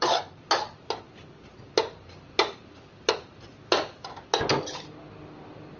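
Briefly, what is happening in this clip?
Metal spatula clanking and scraping against a wok while stir-frying diced meat, over a steady faint sizzle.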